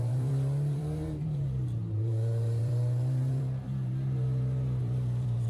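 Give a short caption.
Honda F20B four-cylinder engine heard from inside the cabin.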